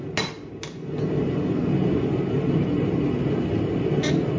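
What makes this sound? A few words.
hammer on anvil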